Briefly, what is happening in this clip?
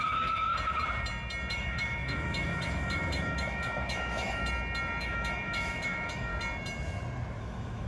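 Low rumble of a freight train receding after its tail end has cleared the crossing.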